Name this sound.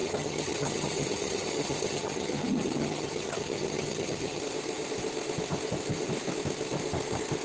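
staple gun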